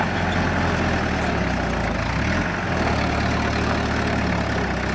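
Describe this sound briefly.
Diesel engine of heavy earthmoving machinery running steadily, its note shifting slightly a few times.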